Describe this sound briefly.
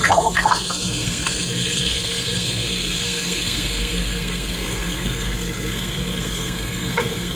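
Carbonated soda poured from a can into a glass of ice, with a few sharp clinks as the pour starts. A long fizzing hiss follows and slowly fades.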